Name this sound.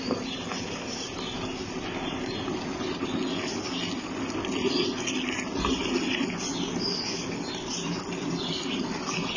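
water tap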